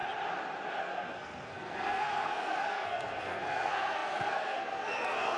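Football crowd in a stadium chanting: a steady mass of many voices.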